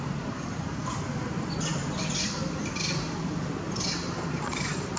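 Several short, high-pitched squeaky calls from an animal, coming in quick groups from about two seconds in, over a low steady hum.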